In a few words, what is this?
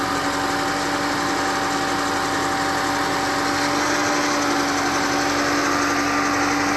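lift engine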